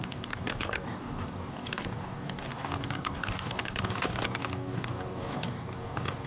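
Footsteps crunching and scuffing on a paved path strewn with grit and dead leaves: a stream of irregular sharp clicks.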